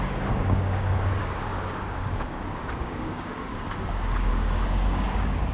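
Street traffic noise: cars driving past on a city street, a steady low rumble that swells as vehicles pass, most heavily in the last couple of seconds.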